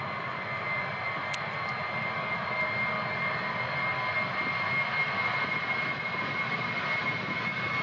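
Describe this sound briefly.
Four jet engines of a Boeing 747 on the takeoff roll.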